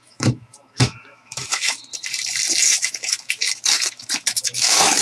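A trading card pack's wrapper being torn open and crinkled, after two short knocks about half a second in; the crinkling runs on and is loudest near the end.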